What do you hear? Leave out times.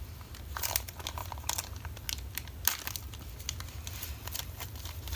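A cardboard toy box is opened and the clear plastic bag of parts inside is handled, crinkling and crackling continuously.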